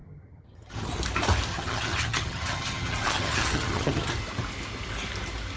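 Water splashing and sloshing in an inflatable paddling pool as children wade and move through it, starting about a second in, with many small sharp splashes over a steady low rumble.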